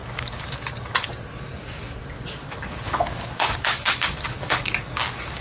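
Hands handling a small plastic bottle and its cap: after a quiet stretch, a quick run of sharp plastic clicks and taps starts about three seconds in and lasts a second or so.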